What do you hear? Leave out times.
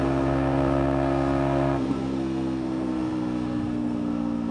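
Motorcycle engine running at a steady cruise under the rider, its note easing down slowly.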